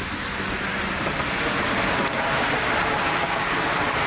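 Road traffic on a busy street: a steady hiss of passing vehicles that slowly swells, with a couple of faint clicks.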